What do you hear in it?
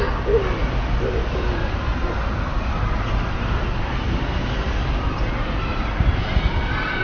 Soundscapes > Urban
City of Ghent 4
Soundscape of the city of Ghent. December 2025. Recorded with Stogie microphones in a Zoom F3.
ambiance, belgium, city, gent